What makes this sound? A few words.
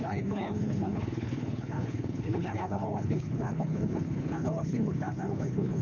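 motorcycle engine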